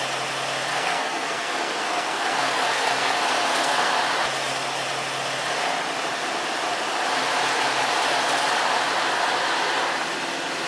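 Steady machine noise: an even rushing hiss with a faint low hum that drops in and out.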